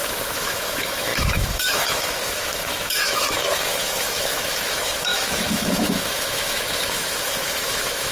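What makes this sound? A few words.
frying food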